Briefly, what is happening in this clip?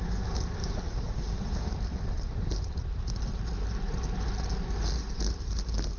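Heavy wind buffeting on a bike-mounted action camera's microphone at race speed, with road and tyre rumble and scattered small clicks and knocks from the bike over the pavement.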